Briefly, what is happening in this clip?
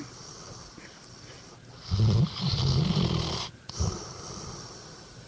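Large dog snoring through its open mouth in deep sleep.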